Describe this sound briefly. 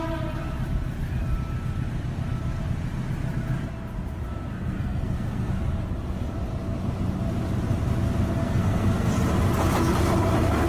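Philippine National Railways diesel locomotive passing close, sounding its chime horn several times.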